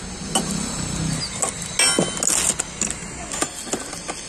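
Sharp metallic clinks and clicks from hand tools and loose bolts while a chrome grab rail is bolted onto a moped's rear frame. There are a handful of separate clinks, the loudest cluster about one and a half to two and a half seconds in.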